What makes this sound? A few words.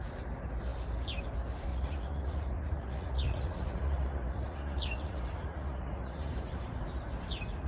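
bird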